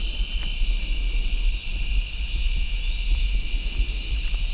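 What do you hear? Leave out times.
Evening chorus of crickets and other insects.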